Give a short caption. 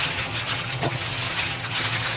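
Thin disposable plastic food gloves crinkling and dried laver (gim) rustling as hands press rice onto the sheet and roll a slim gimbap, with many small crackles.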